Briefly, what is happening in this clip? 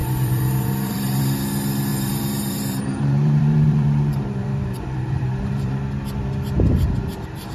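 Bucket truck engine running to power the boom hydraulics, its pitch dipping and rising as the boom moves.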